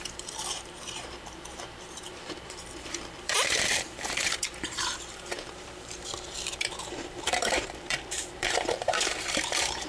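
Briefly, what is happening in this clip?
Close-up crunching and chewing of mouthfuls of freezer frost, with a spoon clicking and scraping in the bowl.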